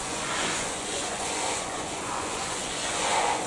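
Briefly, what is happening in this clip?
Garden hose spray nozzle watering small potted plants.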